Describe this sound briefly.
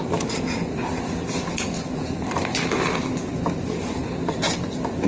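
A person biting into and chewing a soft chicken sandwich: faint, soft mouth clicks and smacks.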